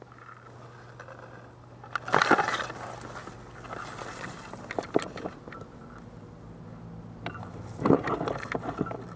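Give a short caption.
Dry grass and reed stalks rustling and crunching in irregular bursts as a person pushes through them, with a few sharp snaps.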